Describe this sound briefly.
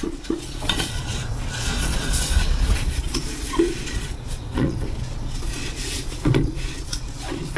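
Irregular metallic clinks, taps and scrapes from hand work at an opening in a brick wall, steel tools and a steel prop knocking against brick and mortar, over a low steady hum.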